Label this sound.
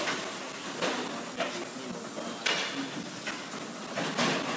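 milking machine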